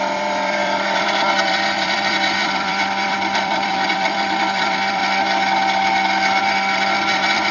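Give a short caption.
Sec-9 PRO key cutting machine running steadily with a whine as its cutter mills a high-security car-key blade.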